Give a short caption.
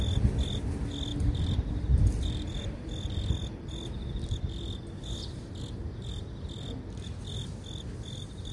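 Grass insects, crickets, chirping in a steady, evenly pulsed high trill, over a low rumble of city traffic.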